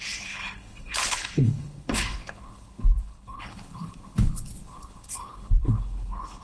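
Handling noise from small plastic earphones and their cable: rubbing and scratching, then about five sharp clicks, each with a low thump, spread a second or so apart.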